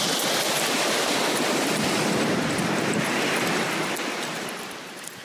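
Ocean surf washing on the beach, mixed with wind buffeting the phone's microphone, fading down over the last second or so.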